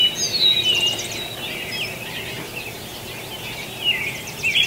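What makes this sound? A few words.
bird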